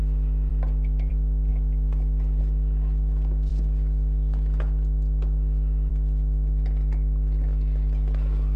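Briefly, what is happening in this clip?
Loud, steady low electrical hum with a stack of overtones, unchanging throughout. Faint scattered clicks and short rustles from hands working the fabric and fittings inside a hybrid kayak's cockpit.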